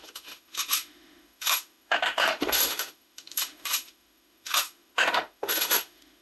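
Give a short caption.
Brass 6.5 Creedmoor rifle cases clinking and rattling against one another as they are picked out of a tray of loose brass, with sharp clicks from a Hornady hand priming tool seating primers and cases set into a plastic loading block. The clinks come irregularly, with denser rattles in a few bursts.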